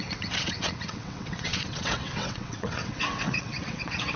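Steel cleaver chopping crisp fried chicken on a wooden chopping block: a string of irregular knocks as the blade cuts through the crust and strikes the wood.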